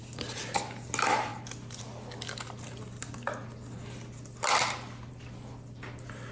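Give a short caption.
Small plastic deli containers being handled and emptied into a stainless steel bowl of salad greens.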